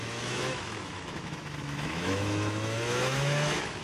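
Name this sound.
aircraft engine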